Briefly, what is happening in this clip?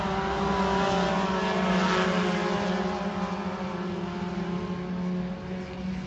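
Several dirt-track stock cars running laps on the oval, their engines rising and falling in pitch as they go around and pass, over a steady low drone.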